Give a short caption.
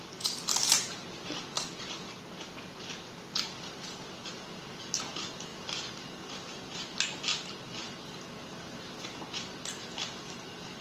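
Close-up eating sounds: a mouthful of rice with crisp fried bitter gourd being chewed, heard as scattered wet mouth clicks and small crunches, while fingers mix rice on the plate.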